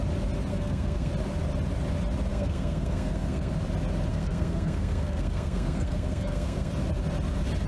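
Steady low rumbling noise with a faint steady hum above it, unchanging throughout.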